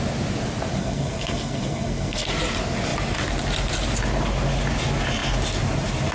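Folded paper origami cranes handled by hand: light irregular taps and soft crinkles of the paper, over a low steady hum.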